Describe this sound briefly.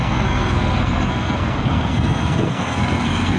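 2007 Mack CTP713 dump truck with its Mack MP7 10.8 L six-cylinder turbo diesel running.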